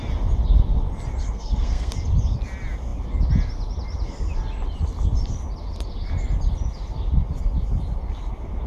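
Birds calling repeatedly from the trees, over a steady low rumble of wind buffeting the microphone.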